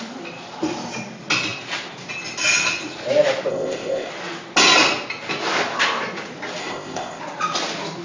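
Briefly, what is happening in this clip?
Steel pouring shank and tongs clanking and scraping against a foundry furnace as the emptied silicon carbide crucible is lowered back in and the lid swung shut. Scattered irregular metal knocks throughout.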